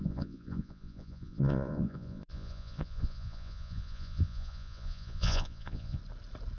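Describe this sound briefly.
Underwater sound from a spearfisher's camera: a steady low rumble of water with gurgling, and scattered clicks and sharp knocks from the speargun, shaft and line being handled.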